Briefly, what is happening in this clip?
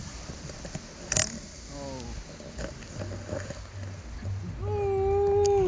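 Wind buffeting an action camera's microphone in a steady low rumble.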